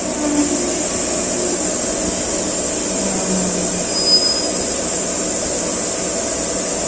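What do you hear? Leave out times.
Essetre CNC woodworking machine running with a steady hum and a steady high whine.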